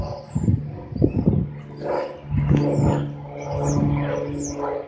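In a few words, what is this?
airplane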